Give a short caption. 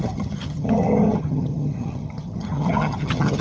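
Dogs, a yellow Labrador retriever and a Hungarian Vizsla, growling in play as they tussle over a ball. There are several short growls.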